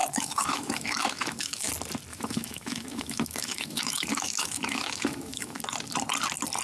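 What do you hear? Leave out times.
Close-miked eating of sweet-spicy sauce-glazed Korean fried chicken drumsticks: biting, tearing meat off the bone and chewing, with many small, irregular crunchy and wet mouth clicks.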